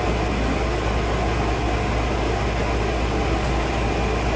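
Steady low hum and hiss of room background noise, with no distinct sounds in it.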